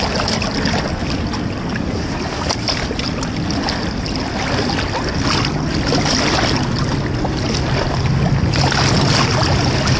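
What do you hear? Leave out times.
River water splashing and sloshing as a large wels catfish is grappled by hand at the water's edge, with frequent short splashes over a steady wash of moving water.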